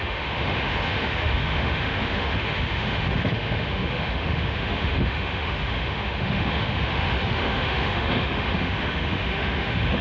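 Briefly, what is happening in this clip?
Passenger train running at speed, heard from inside the coach at the window: a steady, loud rumble of wheels on rails with a few sharp clicks scattered through it.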